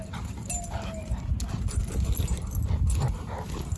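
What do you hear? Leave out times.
A Siberian husky and a yellow Labrador retriever puppy playing tug of war over a rope toy.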